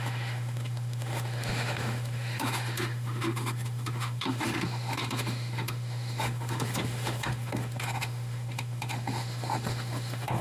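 Small, irregular plastic clicks and scrapes as a flat-blade screwdriver pushes wiring-harness clips out of a plastic bracket and the connectors are handled, over a steady low hum.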